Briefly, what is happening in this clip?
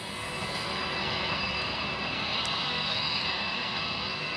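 An Airbus A320-232's IAE V2500 turbofan engines running at taxi power.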